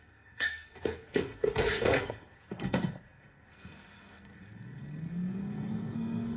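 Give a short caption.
Philips air fryer basket knocking and clattering as it is handled and pushed into the fryer.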